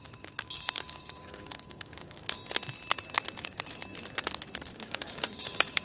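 Bonfire crackling: a faint, irregular stream of sharp pops and snaps from the burning wood.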